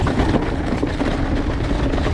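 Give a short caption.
Mountain bike rolling fast downhill over a singletrack trail covered in wet leaves and rocks, the tyres churning through the leaves and the bike rattling over the bumps. Wind buffets the camera microphone, and a faint steady hum runs underneath.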